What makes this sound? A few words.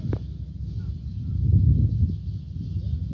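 microphone rumble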